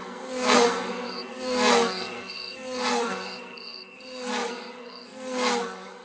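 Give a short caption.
Night-time insect ambience: a cricket-like high chirp in short, even pulses.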